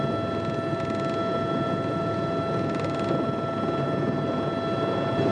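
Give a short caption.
Airbus tour helicopter running, heard inside the cabin: a steady dense rumble with a steady high whine over it.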